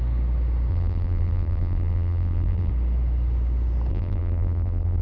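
An engine running at a constant speed, a steady deep low drone with no change in pitch or level.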